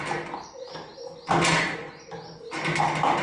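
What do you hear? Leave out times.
Pliers tightening a small nut on a ceiling fan's downrod clamp.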